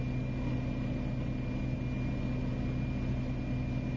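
Helicopter's engine and rotor heard from inside the cabin in steady flight: a constant low drone with a thin, steady high whine on top.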